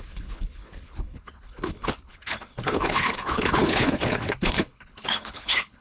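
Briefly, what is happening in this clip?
Kitchen utensils and small plastic cups clattering and scraping as a drawer is emptied by hand: a run of quick knocks.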